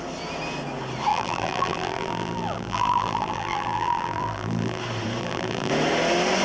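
Rally car engine running hard and growing louder as the car approaches and drives past. Short high tyre squeals come in the first few seconds.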